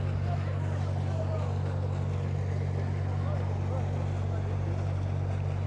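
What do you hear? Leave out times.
A steady low motor hum with a faint wash of outdoor background noise and distant voices.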